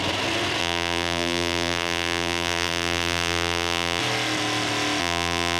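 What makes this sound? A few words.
truck engine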